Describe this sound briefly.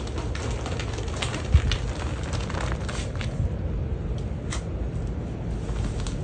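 Crinkling and rustling of a ferret's flexible play tube as a ferret moves through it, with scattered small clicks.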